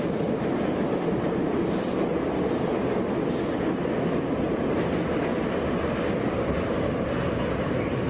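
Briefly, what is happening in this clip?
Ezh3 metro car accelerating out of a station.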